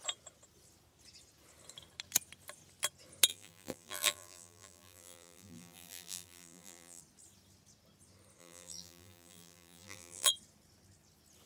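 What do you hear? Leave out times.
Scattered sharp clicks and clinks of small parts being handled on a tabletop: scissors, a small ring and plastic pieces of a garden bell's housing being fitted and threaded with string.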